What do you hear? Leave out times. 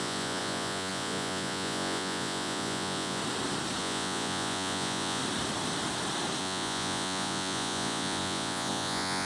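Swollen, muddy floodwater of the Godavari River rushing in a steady churn past and over the edge of a broken concrete causeway.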